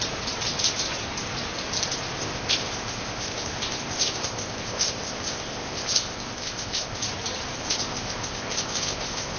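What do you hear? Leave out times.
Steady rain-like patter: an even hiss dotted with many small, irregular ticks.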